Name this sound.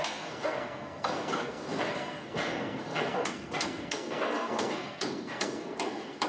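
hammer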